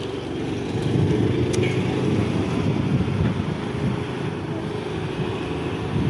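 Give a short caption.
Ride noise on a moving two-wheeler: wind rumbling over the phone's microphone together with the engine and road.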